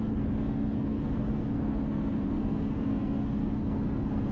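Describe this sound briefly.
1995 Ford F-350 dump truck's 7.3-litre V8 diesel engine running at a steady speed under way, heard from inside the cab as a constant drone over the rumble of the truck rolling along a dirt yard road.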